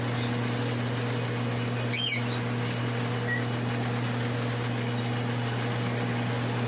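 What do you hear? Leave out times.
Lionel O-gauge model freight train rolling along three-rail track: a steady electric hum and rolling rumble, with occasional short high squeaks.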